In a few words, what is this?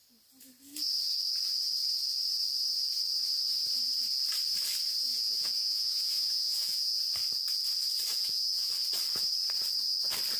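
insect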